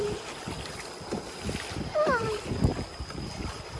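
Rush of a fast-flowing river heard from a kayak in choppy current, with wind buffeting the microphone in irregular low gusts.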